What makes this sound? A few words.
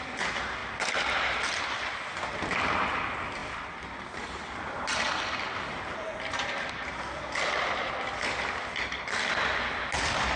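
hockey puck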